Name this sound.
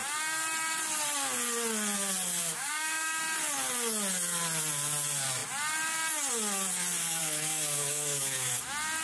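rotary tool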